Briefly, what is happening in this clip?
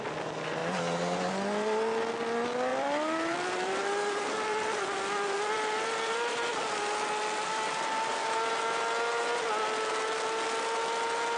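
Onboard sound of a JSB1000 superbike's racing engine: the note drops low as the bike slows hard.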